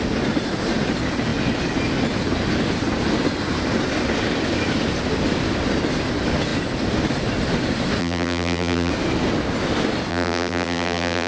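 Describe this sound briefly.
Freight cars of an intermodal train loaded with highway trailers rolling past, steel wheels on rail making a steady, unbroken noise with faint clicks.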